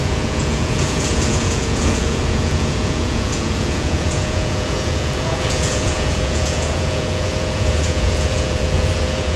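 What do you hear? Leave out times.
Cabin noise of a moving 2020 Gillig BRT 40-foot transit bus: a steady low engine and road rumble with a steady whine running through it and light rattles.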